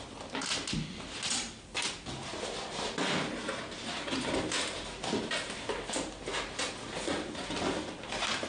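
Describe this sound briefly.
Corrugated plastic (corflute) panels of a beehive nuc box being handled, folded and pushed through slots: irregular scrapes, creaks and knocks.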